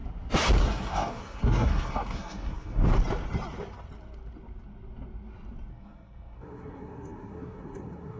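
A car crashing into the back of a truck's trailer: three loud crashing bangs, a second or so apart, with metal ringing after each. Near the end, steady road and engine noise of a car driving on a highway.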